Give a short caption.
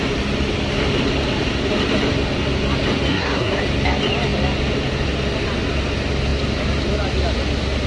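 Steady mechanical hum of sugar-factory cane-handling machinery.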